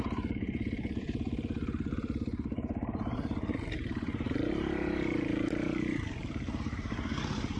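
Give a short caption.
250 motocross bike engine running on track laps, rising and falling with the throttle.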